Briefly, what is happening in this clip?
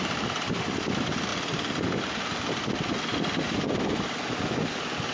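Steady rushing noise of breaking surf.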